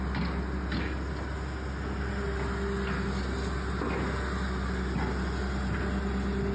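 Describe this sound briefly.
Diesel engine of a Hyundai long-reach excavator running steadily under hydraulic load while it digs.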